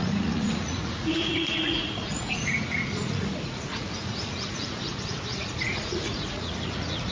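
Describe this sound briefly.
Birds chirping and calling, many short notes.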